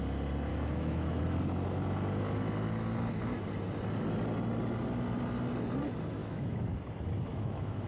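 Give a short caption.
Motorcycle engine accelerating hard.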